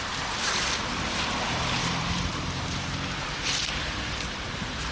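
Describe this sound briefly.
Outdoor noise of wind and passing street traffic, with patches of hissing and rustling and a few clicks as sand is poured from a bag onto driveway ice.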